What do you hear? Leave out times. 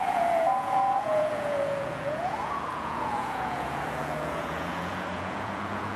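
Police Fiat Ducato van's siren on wail.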